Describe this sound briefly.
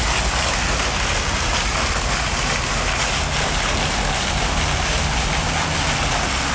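Wind buffeting the microphone over a steady low rumble of outdoor noise.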